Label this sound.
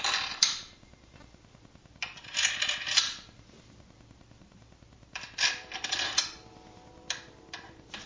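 bolts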